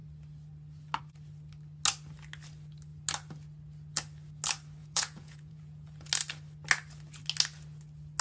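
Clear purple glitter slime being stretched and pressed by hand, giving about a dozen sharp, irregular clicks and pops as trapped air breaks through it, over a steady low hum. The sound cuts off suddenly near the end.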